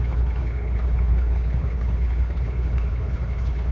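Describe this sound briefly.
A bus's diesel engine idling, a steady low rumble heard from inside the bus.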